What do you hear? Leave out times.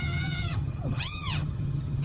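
Newborn kittens meowing for their mother.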